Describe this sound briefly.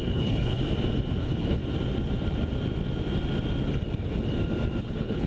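Motorcycle cruising at steady speed: an even engine drone with a few thin whines that hold nearly steady pitch, under heavy wind rush on the microphone.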